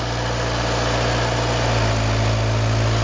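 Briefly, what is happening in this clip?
Waldon 4500 articulating front loader's four-cylinder Perkins engine running steadily, its note shifting slightly a couple of times.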